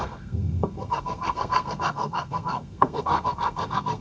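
Coin scraping the latex coating off a lottery scratch-off ticket, in quick, even back-and-forth strokes of about five a second. There is a short pause before the first second and another about three seconds in.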